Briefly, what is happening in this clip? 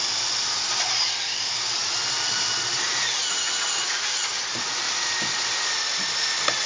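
Hand-held power drill boring through the wall of a red polypropylene pipe with a hole cutter in a guide bushing, cutting the branch hole for a saddle outlet. It runs steadily, with a whine that slides up and down in pitch as the cutter bites.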